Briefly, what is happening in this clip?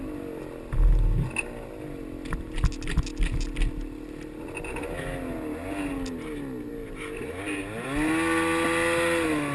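Mountain snowmobile engine revving hard and easing off again and again as the sled ploughs through deep powder.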